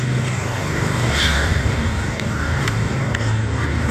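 Street traffic: a steady low rumble of passing motor vehicles, with a few faint clicks.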